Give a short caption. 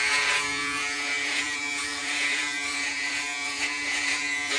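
Braun electric shaver running with a steady buzz as it is moved over stubble on the cheek and jaw.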